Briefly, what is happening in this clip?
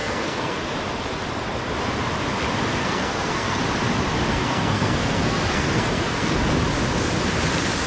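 Ocean surf breaking and washing over shoreline rocks: a continuous rush of churning water that swells several times as waves break.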